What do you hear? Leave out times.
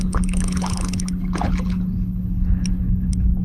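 Water lapping and sloshing against a kayak hull, with scattered sharp clicks and a steady low hum.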